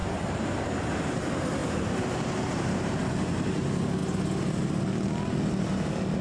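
Road traffic passing close by: buses, cars and motorcycles running, with a low, steady bus engine drone that grows louder in the middle.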